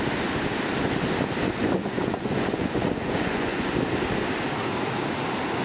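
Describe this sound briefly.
Ocean surf breaking along the beach, a continuous wash of waves.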